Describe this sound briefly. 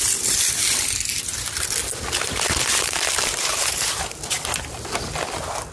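Camera handling noise: crackling, rustling scrapes close to the microphone as the camera is moved and set in place.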